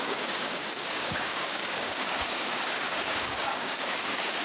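Swollen river rushing steadily: the water is running high after heavy rains. A few soft low thuds sound through it.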